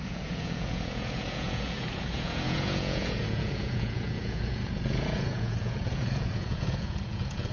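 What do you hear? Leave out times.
ATV engine running steadily close by, with a low, continuous hum and indistinct voices over it.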